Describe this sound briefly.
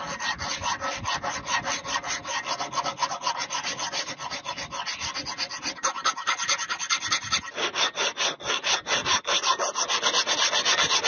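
A small handheld rotary tool whining on a steel sword blade, its pitch dipping and rising as it bears on the metal.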